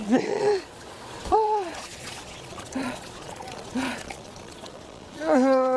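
Running water pouring into a plastic basin and splashing as a large raw octopus is kneaded and scrubbed in it, with short vocal exclamations over it.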